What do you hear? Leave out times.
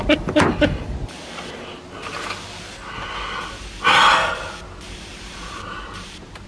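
A person's quick, voiced gasping breaths.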